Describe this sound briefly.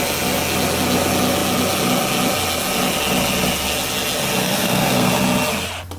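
Bosch IXO cordless screwdriver's small electric motor running steadily, driving its rotary cutter attachment around a curve through two layers of quilting cotton.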